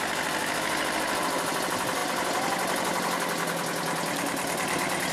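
Vintage tractor engine running at low revs as the tractor drives slowly, a steady rapid putter.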